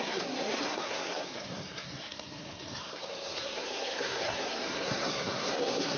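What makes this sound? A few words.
waves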